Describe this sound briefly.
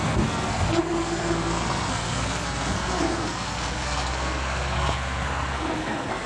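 Heavy diesel machinery running steadily with a low hum.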